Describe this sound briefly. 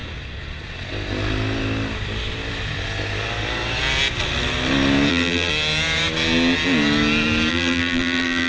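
KTM 250 EXC enduro motorcycle engine heard from the rider's helmet, revving hard and climbing in pitch through the gears.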